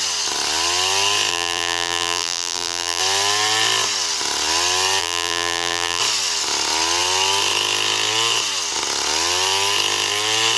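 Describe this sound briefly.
Stihl MS 070 chainsaw's big single-cylinder two-stroke engine running at full throttle while ripping a log lengthwise.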